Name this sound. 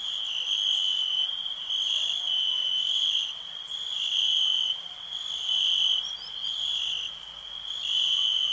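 cricket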